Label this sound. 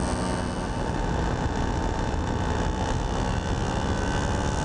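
paramotor engine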